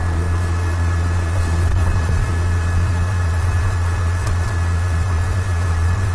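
Steady low electrical hum with faint hiss and a thin, steady high tone.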